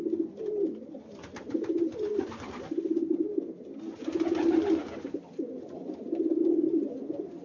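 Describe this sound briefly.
Domestic pigeons cooing, phrase after phrase.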